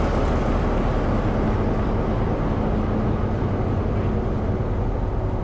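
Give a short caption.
Class 47 diesel-electric locomotives with their Sulzer twelve-cylinder engines running as the train passes along the platform, a steady engine drone over the noise of wheels on rail.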